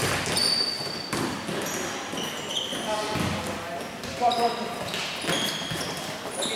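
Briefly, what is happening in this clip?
Indoor futsal game: players shouting to each other across an echoing hall, the ball knocking off feet and bouncing on the court, and short shoe squeaks on the floor.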